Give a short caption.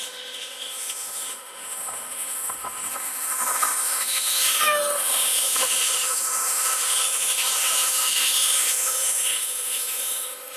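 Remote-controlled mower's small engine and cutter running while mowing thick grass.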